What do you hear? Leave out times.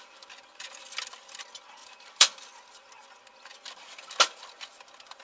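Irregular sharp clicks and taps from hands handling and pressing along the edges of a large LED TV panel on a workbench, over a faint steady hum.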